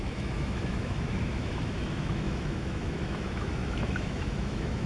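Steady low rumble of a small boat moving across flooded reedy water, with wind buffeting the microphone.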